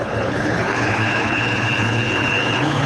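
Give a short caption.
Countertop blender motor running steadily, blending coffee with coconut cream and MCT oil into a frothy, creamy mix.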